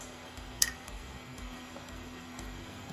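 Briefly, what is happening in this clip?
Thin metal spoon stirring soaked cotton balls in a glass jar, clinking against the glass now and then: a few sharp, irregularly spaced ticks over a steady low hum.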